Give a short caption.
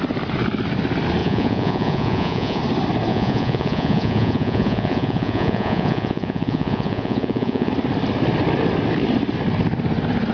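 A large helicopter's turbine engines and rotor running close by.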